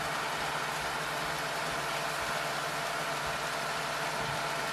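HP DeskJet 3755's sheet-feed scanner drawing a page through while scanning: a steady motor hum with several even whining tones.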